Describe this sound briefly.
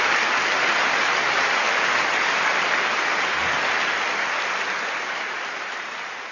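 Concert audience applauding steadily in a hall.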